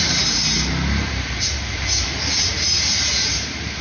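Old upholstery fabric being ripped by hand from a wooden sofa frame: one longer rasping tear over the first second, then several short tearing pulls.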